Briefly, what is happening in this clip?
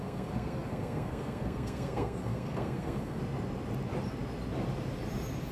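Passenger train running on the rails, heard from on board: a steady rumble with irregular clacks of the wheels over the rail joints.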